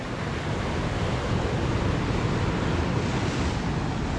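Sea waves breaking and washing over a rocky shore in a steady surge, with wind rumbling on the microphone.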